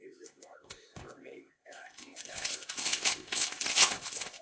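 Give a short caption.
Plastic wrapper of a basketball trading card pack being torn open and crinkled by hand.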